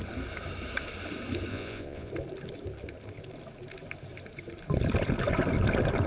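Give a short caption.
Scuba diver breathing through a regulator, heard underwater.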